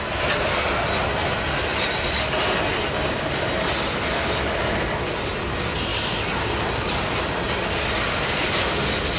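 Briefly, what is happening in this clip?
Freight train's covered hopper cars rolling past close by: a steady rumble and clatter of steel wheels on the rails.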